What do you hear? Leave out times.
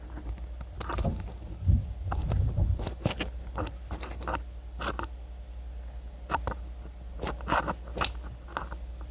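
Brass pin-tumbler padlock being single-pin picked with a hook pick under bottom-of-keyway tension, miked very close: irregular small clicks and scrapes of the pick lifting the pins, among them two pins setting at the shear line. A steady low hum runs underneath.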